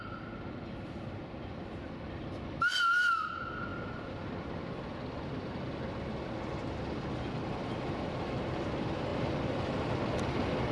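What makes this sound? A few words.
diesel locomotive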